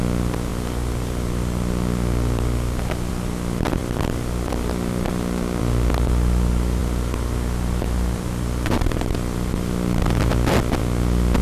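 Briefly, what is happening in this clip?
Steady electrical buzz and hum at a fixed pitch, swelling and fading in level, broken by frequent crackles of static: the audio channel of an analog FPV video feed recorded on DVR during flight.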